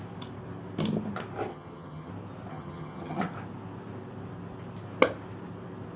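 Small handling noises as a tube of cream is squeezed over a glass mixing bowl: a few soft knocks and rustles between a half and one and a half seconds in, another near the middle, and one sharp click about five seconds in, over a low steady hum.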